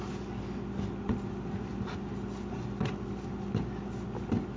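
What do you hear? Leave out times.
Hands rolling and pressing a log of sugar-cookie dough on a countertop: about six dull knocks at uneven intervals.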